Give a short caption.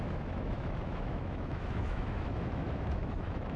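Steady wind noise buffeting the microphone of a helmet camera on a moving motor scooter, mixed with road and engine noise from the ride.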